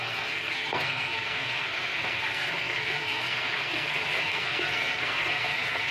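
Cut potato strips being tossed and mixed by hand with salt and arrowroot powder in a bowl: a steady rustling hiss, with a single knock about half a second in.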